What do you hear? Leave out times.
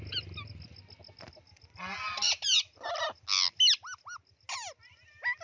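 Parrots, rose-ringed parakeets with a blue-and-gold macaw, squawking with harsh screeches and a few short whistles.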